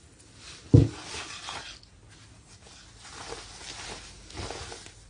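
Soft rustling of satin pajama fabric being handled and folded, with a dull thump about a second in and a small click near the end.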